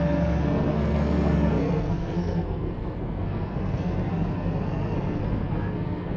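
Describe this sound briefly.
Wright Pulsar single-deck bus heard from inside the passenger saloon while under way: steady engine and road noise.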